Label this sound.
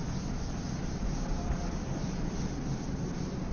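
writing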